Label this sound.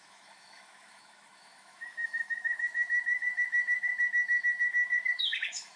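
bird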